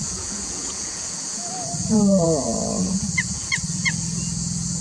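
Steady high-pitched drone of crickets. About two seconds in a short, low, falling voice-like call is heard, and around three and a half to four seconds three quick, sharp downward chirps.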